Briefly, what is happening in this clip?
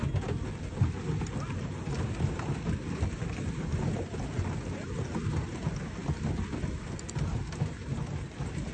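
Severe hailstorm: hailstones and heavy rain pelting down in a dense, steady clatter of countless small impacts, with a deep rumble underneath.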